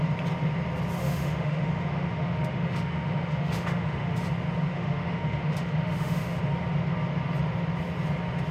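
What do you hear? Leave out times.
Steady low hum in the room throughout, with a few soft paper rustles as coloring book pages are turned.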